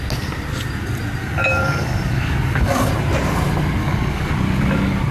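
Diced carrot pieces dropped into a ribbed glass bowl: soft taps and a couple of short clinks as the glass rings briefly, over a steady low hum.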